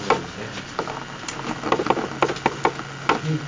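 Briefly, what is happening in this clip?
Scattered small clicks and knocks over a steady low hum.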